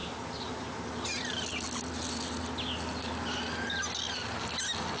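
Young kittens giving a series of short, high-pitched mews and squeaks, over a steady low hum.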